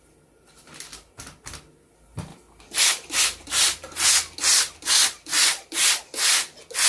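Hand trigger spray bottle squirting onto paper, about ten quick sprays at a steady two a second, starting about three seconds in. Before that, soft sounds of the damp paper being pressed flat by hand.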